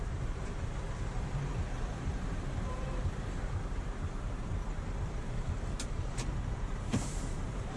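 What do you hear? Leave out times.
A livestock truck's diesel engine running steadily as the truck is moved into its parking position.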